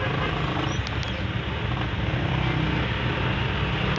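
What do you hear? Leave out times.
Idling engines in stopped traffic: a steady low engine hum with road noise and a few faint clicks.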